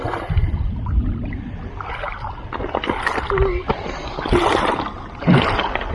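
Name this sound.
rocks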